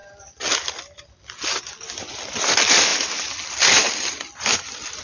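Footsteps crunching and rustling through dry fallen leaves and grass, about one step a second, with a longer rustle around the middle.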